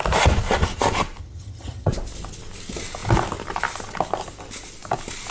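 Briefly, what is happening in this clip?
Hands crushing and snapping dried, moulded blocks of baking soda: irregular clusters of crisp crunches and cracks as the blocks break, with softer crumbling of chunks and powder between.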